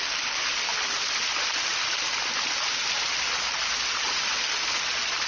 Fontaine Place de la réunion - Paris
Mise en service de la fontaine - octobre 2010
Paul-Eugène Lequeux (architecte) 1858
Albert-Ernest Carrier-Belleuse (sculpteur)
Cataloguée dans "les fontaines disparues de Paris"
Paris, France, October 2010